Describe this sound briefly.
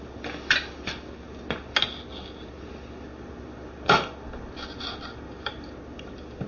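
Steel parts of a Wheel Horse 8-speed transaxle and a screwdriver clicking and scraping against each other as the gear cluster and shift shaft are worked into place by hand.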